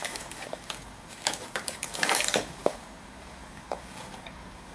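Clear plastic blister tray of a Shopkins multipack crackling and crinkling in a few bursts as it is handled and pried open, with a couple of short sharp clicks.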